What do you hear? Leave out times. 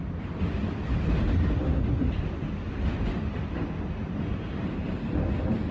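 R46 subway car running at speed, heard from inside the car: a heavy rumble of wheels on track that swells and eases, with repeated clacks of the wheels over the rails.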